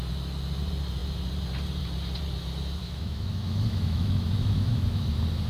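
A locomotive running with a steady low hum and rumble that grows louder about three and a half seconds in.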